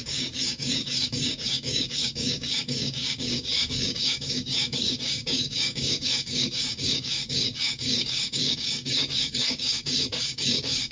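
Steel scrub plane iron being rubbed on a coarse Norton sharpening stone, a rapid, even rasping of side-to-side honing strokes on its cambered bevel. The strokes stop suddenly near the end.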